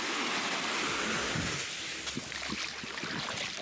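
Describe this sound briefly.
Small waves washing on a sandy shore.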